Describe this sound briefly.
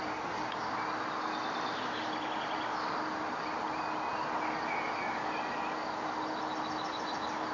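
Outdoor ambience of a steady distant hum and a faint low drone, with scattered bird chirps and a short trill of quick repeated notes.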